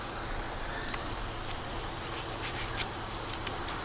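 A fillet knife slicing along and under a swordfish backbone: soft cutting with a few faint light ticks, over a steady outdoor hiss.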